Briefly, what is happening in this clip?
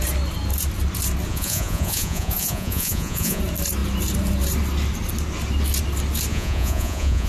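Knives cutting food by hand.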